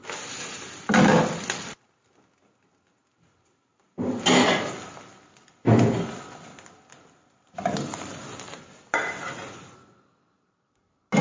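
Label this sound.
frying pan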